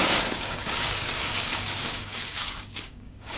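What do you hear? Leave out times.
Tortilla chips poured from a crinkling chip bag into a glass dish.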